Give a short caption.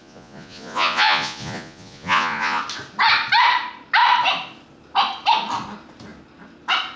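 Black puppy barking over and over: short, high-pitched barks, often two or three in quick succession.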